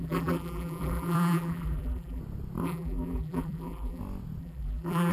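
Kawasaki KX250F single-cylinder four-stroke motocross bike engine revving up and falling back several times as it is ridden round a dirt track.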